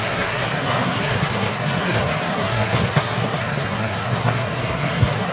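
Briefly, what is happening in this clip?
RM56 railcar running toward the listener, a steady engine drone with faint wheel noise on the rails.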